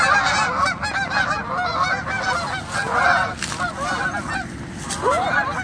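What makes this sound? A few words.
geese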